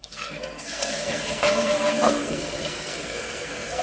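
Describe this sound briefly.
Toilet being flushed.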